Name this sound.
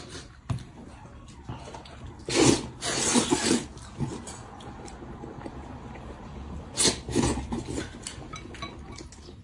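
noodle slurping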